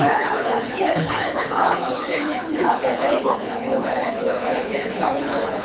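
Background chatter: several people talking at once, overlapping voices with no single clear speaker.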